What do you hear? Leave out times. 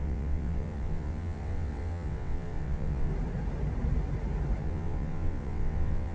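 Car driving in traffic: a steady low rumble of road and engine noise, with uneven louder swells.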